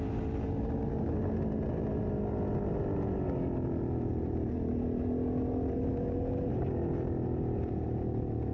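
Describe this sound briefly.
Motorcycle engine heard from the rider's seat at road speed, its pitch rising and falling several times with throttle and gear changes, over a steady rush of wind noise.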